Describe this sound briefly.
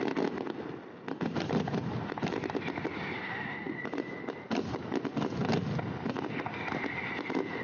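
Aerial firework shells bursting in rapid succession, each bang trailing off in a rumbling echo.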